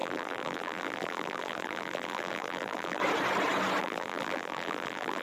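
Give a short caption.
Steady low hiss of background noise with a faint hum: room tone.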